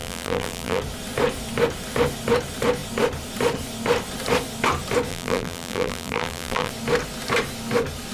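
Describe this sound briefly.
Canon PIXMA MG5650 inkjet printer printing a page.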